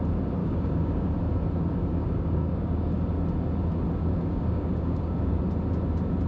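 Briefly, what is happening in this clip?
Steady in-flight cabin noise of a jet airliner: engine drone and rushing air heard inside the cabin, with a low hum and a faint steady whine over it.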